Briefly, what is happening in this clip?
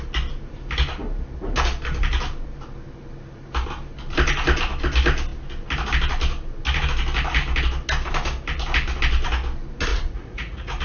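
Typing on a computer keyboard, quick key clicks in bursts with short pauses between them.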